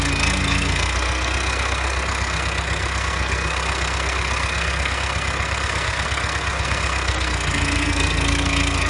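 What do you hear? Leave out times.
The engine of a Pettibone telescopic-boom forklift running steadily with an even pulse.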